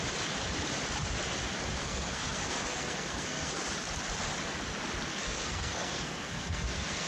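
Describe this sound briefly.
Small waves washing at the water's edge, with wind buffeting the microphone in an uneven low rumble.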